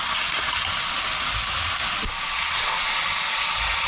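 Marinated beef and chicken sizzling on a round stone-coated grill pan over a portable gas stove on high flame: a steady hiss, with a few light clicks of chopsticks on the pan about half a second in.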